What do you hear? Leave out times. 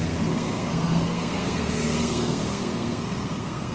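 Street traffic: motorbike and car engines running and passing, with a steady low drone that swells and fades.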